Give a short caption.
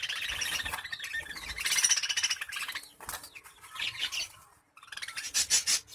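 A flock of caged budgerigars chattering and chirping, in loud bursts with short lulls between.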